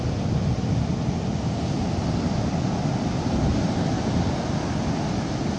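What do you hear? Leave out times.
Sea surf breaking and washing up and back over a sand beach, the swash and backwash of the shore break.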